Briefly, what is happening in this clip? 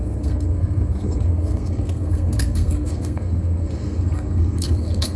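Close-miked eating of chow mein noodles: chewing and slurping, with scattered small clicks, over a steady low hum.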